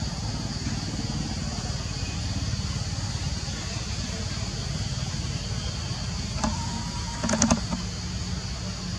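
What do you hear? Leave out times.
Steady background noise: a low rumble under an even high hiss.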